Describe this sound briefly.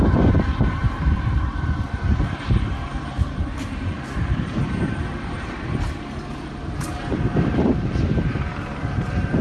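Helicopter circling overhead.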